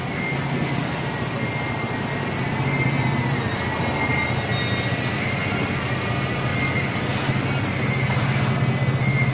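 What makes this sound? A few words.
reversing alarm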